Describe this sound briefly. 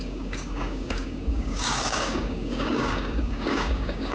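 A person biting into and chewing a fried corn-flour (makki atta) pakora: faint, soft crunching.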